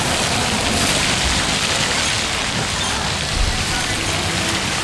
Soundscapes > Urban
cars on the street